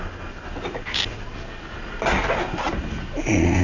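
Tile-setting handling sounds: a single sharp click about a second in, then a brief scrape of a trowel spreading thinset mortar onto the back of a small ceramic tile. A man's voice starts near the end.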